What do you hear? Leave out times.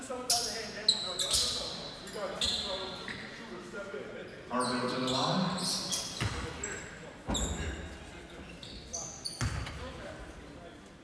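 Basketball bounced on a hardwood gym floor.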